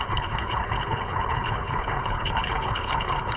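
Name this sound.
motor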